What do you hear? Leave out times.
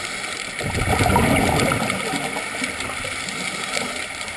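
Scuba diver's exhaled bubbles from the regulator, heard underwater.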